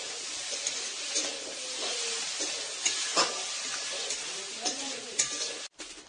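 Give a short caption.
Cabbage curry sizzling in a hot metal wok while a metal spatula stirs and scrapes through it, with repeated clicks of the spatula against the pan.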